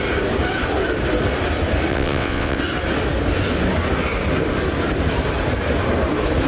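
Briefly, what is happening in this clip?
Loaded iron-ore gondola wagons rolling past at close range: a steady noise of steel wheels and trucks running on the rails.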